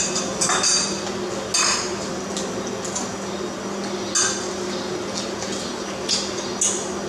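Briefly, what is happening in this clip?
A metal spoon clinking against ceramic plates during a meal: about eight short, sharp clinks at uneven intervals over a faint steady hum.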